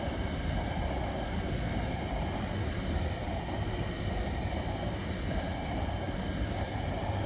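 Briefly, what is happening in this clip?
Container flat wagons of a long freight train rolling past at speed: a steady rumble of steel wheels on rail.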